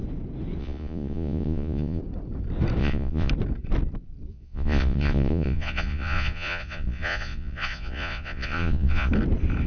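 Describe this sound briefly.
Wind buffeting an action camera's microphone, a steady low rumble, with indistinct voices.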